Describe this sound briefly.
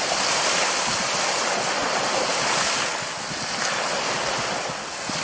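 Small waves breaking and washing up a sandy beach in repeated surges, with wind buffeting the microphone.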